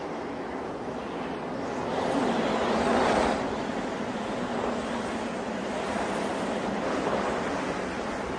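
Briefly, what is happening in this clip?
A steady wash of rushing noise, like ocean surf, with gentle surges.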